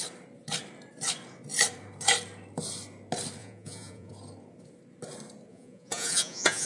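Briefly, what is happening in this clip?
Metal spatula stirring and scraping a dry roasted-chickpea-flour mixture around a metal kadai.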